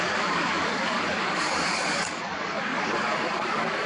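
Steady background hiss with one sharp click a little over two seconds in.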